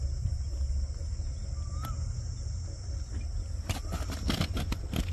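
Steady high-pitched chorus of crickets. About three and a half seconds in comes a quick run of splashes and clicks from a mesh keep net being worked in the water.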